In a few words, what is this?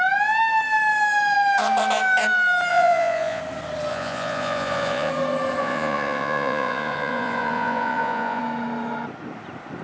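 siren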